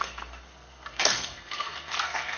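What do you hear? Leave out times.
Kitchen clatter at a steaming pot of mussels on the stove: light clicks and knocks of shells and cookware being handled.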